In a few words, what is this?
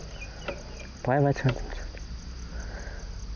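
motorcycle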